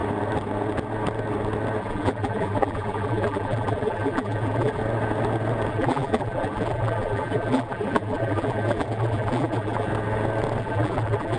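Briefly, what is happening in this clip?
Yamato two-stroke racing outboard of an OSY-400 tunnel boat running hard at racing speed, heard from on board with water rush and wind across the hull.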